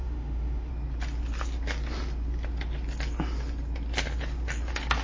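Plastic blister packaging of a crankbait lure being handled and opened: irregular crackles and clicks starting about a second in, over a steady low hum.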